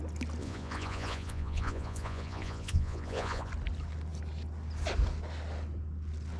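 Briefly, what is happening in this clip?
Kayak paddling: irregular splashing and dripping of water off the paddle, with a few sharper knocks.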